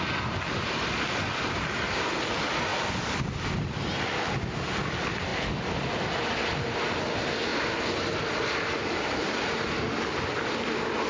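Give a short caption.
Jet engines of an Airbus A320neo-family airliner (CFM LEAP-1A turbofans) running at low taxi power as the aircraft rolls along the runway. A steady roar with a held whine on top.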